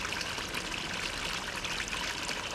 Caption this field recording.
Lavoir Saint Léonard à Honfleur (Calvados)